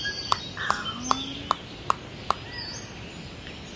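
Bird-like chirps over a run of sharp clicks, about two or three a second, that fade away about two and a half seconds in.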